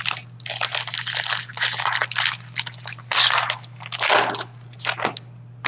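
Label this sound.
card pack wrapper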